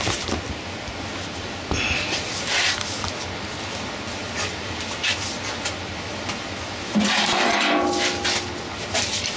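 Handling noises of light knocks and rustles, then, about seven and a half seconds in, a louder metallic clatter with a brief ringing as a steel adjustable wrench is picked up off the sheet-metal housing of a squirrel cage blower.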